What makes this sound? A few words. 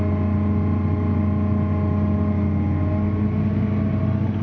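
excavator engine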